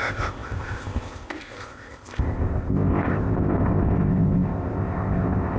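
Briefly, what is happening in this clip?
Suzuki LTZ400 ATV's single-cylinder four-stroke engine running and revving as it is ridden over rough ground, with scattered knocks and rattles from the machine jolting over rocks.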